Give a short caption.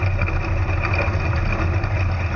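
Florida Spec Modified sling shot race car's engine at full racing speed, heard from the open cockpit.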